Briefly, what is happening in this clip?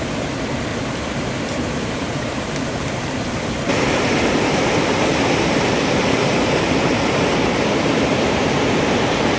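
River rapids rushing over rock ledges and boulders.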